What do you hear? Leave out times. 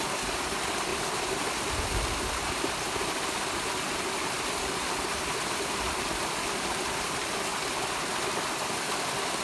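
Small waterfall pouring over rock into a pool, a steady, even splashing and rushing of water.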